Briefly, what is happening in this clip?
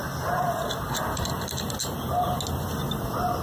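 Light clicks and metal taps from a screwdriver turning the float bowl screws of a Honda Ruckus carburetor and from the small parts being handled.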